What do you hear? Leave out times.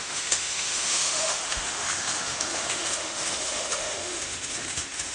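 Battery-powered toy trains running on plastic track.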